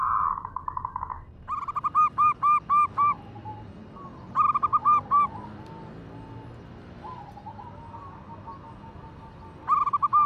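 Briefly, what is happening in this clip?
Female zebra dove (perkutut) calling for a male: a series of short, rapid trilled coo phrases with pauses between them.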